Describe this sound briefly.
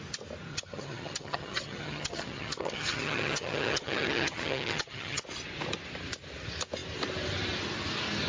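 Heavy cleaver chopping and shaving the husk off a young coconut on a wooden chopping block.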